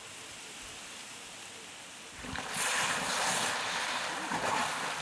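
A group of hippos suddenly surging and thrashing in the water, a loud churning splash that starts about two and a half seconds in and carries on to the end. Before it there is only a steady, soft outdoor hush.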